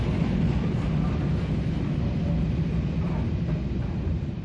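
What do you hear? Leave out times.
Loaded sand hopper wagons of a freight train rolling past on the track.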